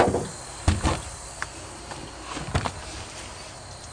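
Handling noise as the camera is picked up and repositioned: a sharp click, then a few knocks and rustles over the next three seconds. A faint steady insect chirring runs in the background.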